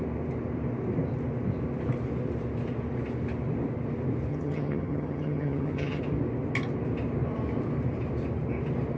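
Nankai limited express train running at speed, heard inside the passenger cabin: a steady rumble of wheels on track with a low, even hum and a couple of brief clicks.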